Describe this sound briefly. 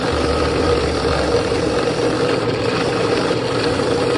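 Drill press running steadily with a wire cup brush in its chuck, a constant motor hum under the scratchy hiss of the wire bristles scrubbing rust off a steel adjustable wrench held against it.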